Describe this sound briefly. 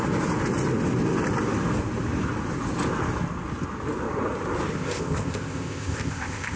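A car running at low speed, a steady low hum.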